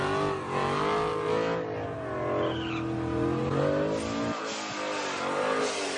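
High-horsepower drag-racing Ford Mustang doing a burnout: the engine is held at high revs with a wavering pitch while the rear slicks spin and squeal on the pavement.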